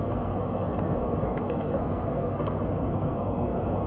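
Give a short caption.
Steady drone of an ATR 72-600's turboprop engines and propellers heard inside the cockpit in flight.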